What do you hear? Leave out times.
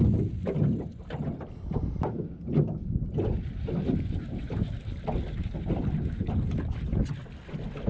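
Small flat-bottomed boat rocking on choppy water: waves slap against the hull and wind buffets the microphone. Irregular knocks come from rod and tackle being handled on the deck.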